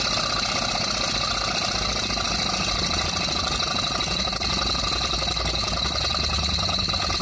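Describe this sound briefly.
Small brass model Stirling engine heated by a tea-light, running with a fast, steady mechanical rattle from its flywheel, crank and linkages.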